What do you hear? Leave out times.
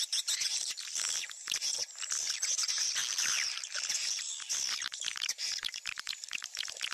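Swiftlet calling sound: dense, continuous high chirping and twittering of swiftlets, a lure call played to draw swiftlets into a nesting house.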